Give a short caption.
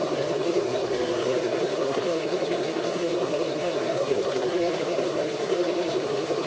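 A machine running with a steady, unchanging hum.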